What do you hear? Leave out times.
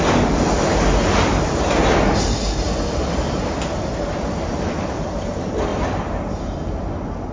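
New York City subway train pulling out of the station alongside the platform.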